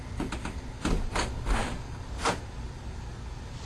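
A handful of short knocks and clacks in the first two and a half seconds, the last and sharpest about two and a half seconds in, over a low steady hum.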